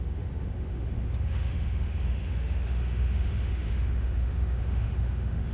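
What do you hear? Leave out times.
2020 Chevrolet Colorado pickup's engine idling, a steady low rumble.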